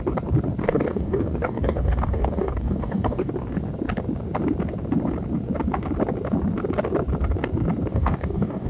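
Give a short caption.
Steady ambient noise track played as a sleep sound: a dense low rumble with a constant fine crackle over it, holding an even level throughout.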